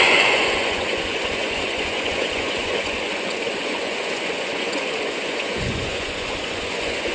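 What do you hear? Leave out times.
Single-cylinder four-stroke dirt bike engine running at low revs over a steady rush of floodwater.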